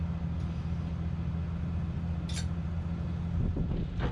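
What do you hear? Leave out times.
Metal clanks and rattles of a trailer-hitch ball mount and pin being worked out of and into a pickup's hitch receiver, in scattered clusters. Under them runs the steady hum of an idling engine.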